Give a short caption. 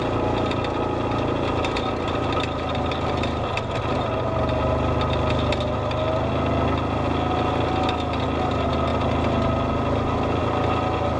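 An off-road vehicle's engine running steadily at low speed on a rough dirt trail, its pitch wavering a little, with scattered clicks and rattles.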